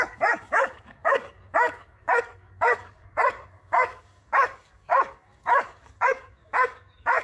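Large black shepherd-type dog barking steadily at a decoy hidden in a wooden blind, the bark-and-hold of protection training: about fifteen loud, evenly spaced barks, a little under two a second.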